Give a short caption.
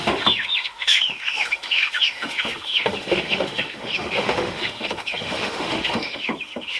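A crate of meat-bird chicks peeping busily, with a few sharp knocks as the plastic crates are handled.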